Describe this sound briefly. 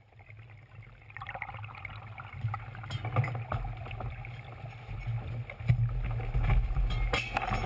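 Inside a yacht's cabin during a capsize: seawater rushing and streaming in over the interior with a low rumble, and scattered knocks and clatters.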